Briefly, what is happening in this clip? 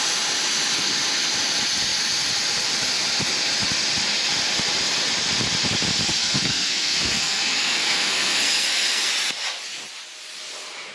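Hand-held plasma cutter cutting through steel plate: a loud, steady hiss of the arc and air jet.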